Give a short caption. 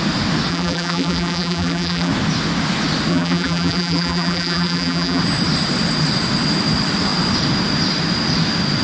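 Steady tropical forest ambience: a high, continuous insect drone holding one pitch over a low, even rumble.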